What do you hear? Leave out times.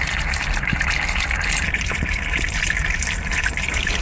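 Spring water dripping and trickling over wet rock, with small individual drips.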